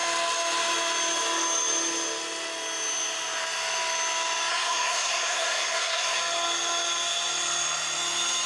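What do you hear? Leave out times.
Flybarless radio-controlled model helicopter in flight: a steady whine from its motor and rotors that swells and fades in loudness as it moves about, with sweeping shifts in tone as it passes by.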